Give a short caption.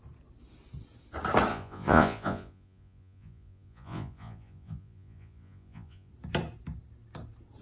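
Plastic handle and housing of a Homelite XL chainsaw being handled and pressed back onto the saw: scattered light clicks and rubbing.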